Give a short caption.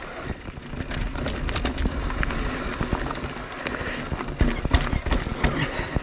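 Mondraker Crafty Carbon R electric mountain bike being ridden over a rough trail: wind rumbling on the microphone, tyres running over dirt, and a steady scatter of sharp clicks and knocks from the chain and frame rattling over bumps.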